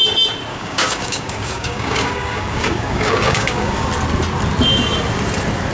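Stainless steel containers and a steel bowl clinking and knocking on a steel counter, two of the clinks ringing briefly, over a steady background hum of street traffic.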